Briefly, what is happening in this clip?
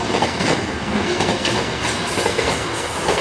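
Container freight train hauled by EL class diesel locomotives passing close by at speed. A long string of loaded container wagons goes past, the wheels clattering steadily and loudly on the rails.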